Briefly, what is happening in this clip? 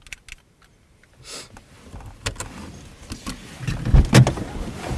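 Car occupants getting out: small clicks and rustling as they shift in their seats.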